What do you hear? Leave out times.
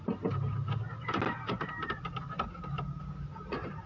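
Handling noise from a small circuit board and the plastic parts of an opened inkjet printer: irregular sharp clicks and knocks as the board is lifted and set back in place, over a low steady hum.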